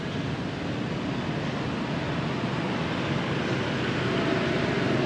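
Steady street traffic noise from passing vehicles, an even wash of road sound with no single event standing out; a faint steady tone joins it about four seconds in.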